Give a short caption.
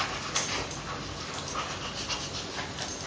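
Dogs panting steadily during play, with scattered light clicks throughout.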